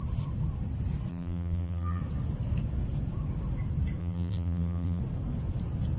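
Outdoor rural ambience: a steady high-pitched insect drone with a few faint bird calls now and then, over a low rumble.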